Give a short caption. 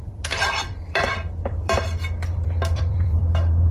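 A spoon scraping and knocking against a nonstick frying pan, pushing sautéed diced vegetables out into a plastic mixing bowl: irregular clicks and scrapes.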